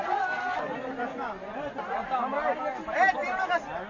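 A group of women's voices talking over one another, several at once, with no single voice standing out.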